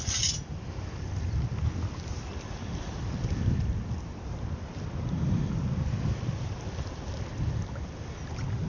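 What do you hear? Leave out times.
Shallow water sloshing and splashing around wading legs and a long-handled sand scoop, with wind buffeting the microphone.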